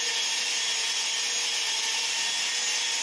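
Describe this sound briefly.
Two handheld electric polishers running together, their pads working a wet marble tabletop: a steady motor whine of several tones over an even hiss from the pads on the stone.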